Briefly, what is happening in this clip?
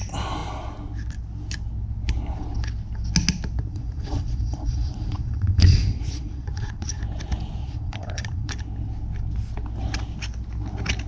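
Small hex key working the two bolts that hold a rifle's top rail: scattered light metal clicks and faint scraping.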